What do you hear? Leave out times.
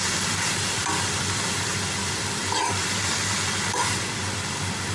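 Mushrooms frying in butter in a non-stick kadai, sizzling softly, with scattered knocks of a spatula stirring against the pan.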